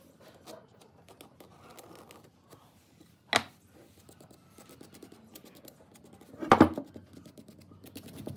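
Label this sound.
bandsaw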